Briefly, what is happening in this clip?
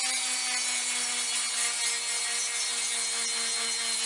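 Handheld rotary tool running steadily, its bit grinding down a small plastic model part to thin it. A constant motor hum sits under the grinding hiss.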